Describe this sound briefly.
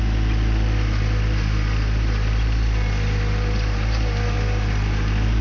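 John Deere 2025R compact tractor's three-cylinder diesel running steadily with a deep drone as it tows a rock rake.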